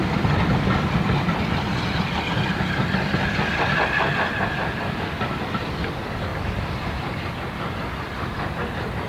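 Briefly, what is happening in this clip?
Steam train double-headed by LSWR T3 No. 563 and SECR O1 No. 65 pulling away, its coaches clattering rhythmically over the rail joints with steam hiss, the whole fading as the train recedes.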